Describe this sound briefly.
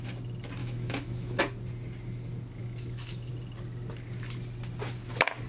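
A handful of sharp metallic clicks and clinks as a hand tool works the screws holding the governor bracket on a Hercules 2½ HP engine's cast-iron block.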